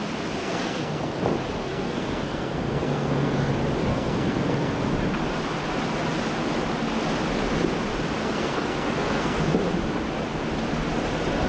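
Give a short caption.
Outboard boat engines running through rough inlet water, a low drone that shifts in pitch under the steady rush of waves and spray, with wind on the microphone. There are brief louder surges now and then.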